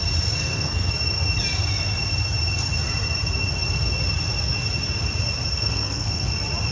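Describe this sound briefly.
A steady, unbroken high-pitched insect drone over a constant low rumble.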